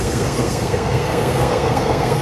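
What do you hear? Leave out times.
Chuo Line rapid trains (orange-striped E233 series) running through the station without stopping.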